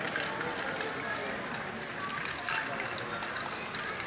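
LEGO Great Ball Contraption modules running: small plastic balls clicking and clattering through Technic lifts and chutes in irregular sharp clicks, the loudest near the start and a little past halfway. A background of indistinct voices runs underneath.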